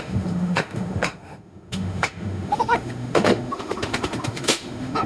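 About six sharp, separate knocks of hard objects, the clack of hollow concrete blocks being handled and set down on concrete, with a few faint short chirps in the middle.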